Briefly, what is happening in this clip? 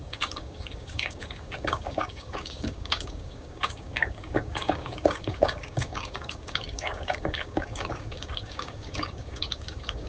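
Shiba Inu eating salmon steak and broccoli off a wooden board: quiet, irregular chewing and biting, a steady run of small clicks and crunches.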